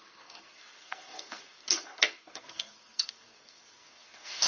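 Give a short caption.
Wire brush scrubbing a rusty steel drawknife blade in an electrolysis rust-removal bath.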